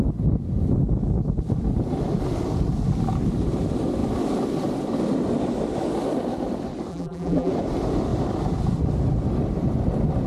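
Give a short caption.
Wind buffeting the camera microphone at speed during a descent, mixed with the steady hiss and scrape of sliding over packed snow.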